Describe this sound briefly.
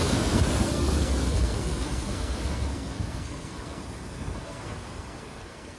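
A van driving through deep, fast-flowing floodwater.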